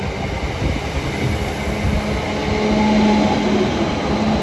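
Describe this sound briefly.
Class 321 electric multiple unit coming into the platform and running past.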